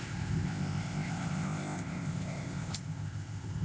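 A motor vehicle engine running steadily, a low hum, with a sharp click about three seconds in, after which it drops a little.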